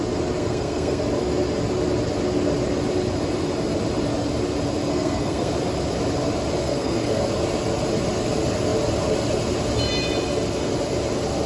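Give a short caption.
Paper jumbo-roll slitter rewinder running at speed: a steady, loud rushing whir of rollers and paper web winding onto the rewind shafts, with faint steady hums underneath.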